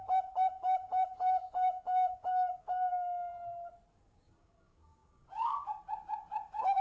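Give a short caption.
Zebra dove of the Thai 'Bangkok' strain (perkutut bangkok) cooing in three phrases.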